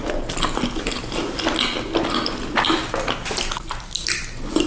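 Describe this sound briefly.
Close-miked chewing and biting of mini ice cream sandwiches: soft chocolate wafer and ice cream, with many irregular, sticky mouth clicks.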